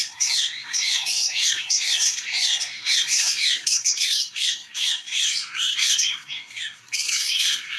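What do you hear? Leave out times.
Many small cage birds chirping and chattering continuously in a busy aviary, dense and high-pitched.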